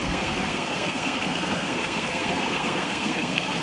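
Water running steadily in a field ditch, a continuous even rush without a break.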